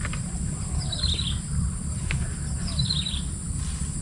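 A bird repeating a short high chirping call twice, about two seconds apart, over a steady low rumble.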